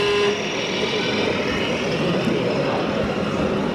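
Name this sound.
model truck horn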